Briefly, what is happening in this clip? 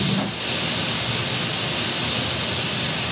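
Automated abrasive-belt sanding head working a bare aluminum scuba cylinder: a steady hiss of belt and machinery.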